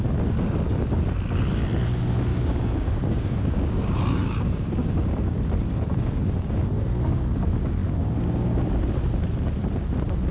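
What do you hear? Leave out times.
Polaris RZR side-by-side engine running, its pitch wavering up and down and fading away.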